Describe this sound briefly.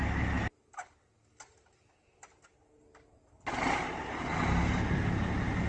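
Caterpillar C12 turbo diesel engine of a crane truck idling steadily, with a steady high whine over the low engine note.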